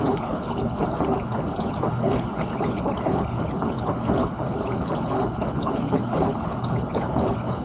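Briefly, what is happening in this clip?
GE dishwasher running mid-cycle: water splashing steadily inside the tub.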